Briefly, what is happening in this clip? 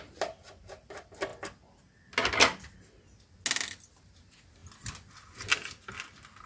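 Screwdriver undoing screws inside a plastic-cased voltage stabilizer, making scattered small clicks, scrapes and taps of metal on plastic.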